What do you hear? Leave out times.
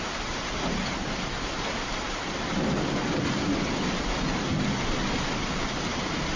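Thunderstorm ambience: steady rain hiss with several low rolls of thunder swelling and fading.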